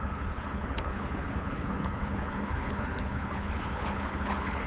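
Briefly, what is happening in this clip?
Freight train rolling past: a steady low rumble with faint held tones above it and a few scattered clicks.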